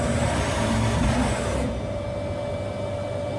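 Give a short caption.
Colchester Tornado T8M CNC lathe running under power: a steady machine hum with a held whine, a few sharp clunks.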